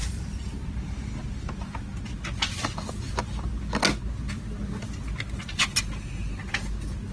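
Light clicks and taps of a DDR memory module with a metal heat spreader being handled in a black plastic memory tray, with one sharp, loud click about three and a half seconds in as the module is seated into a slot.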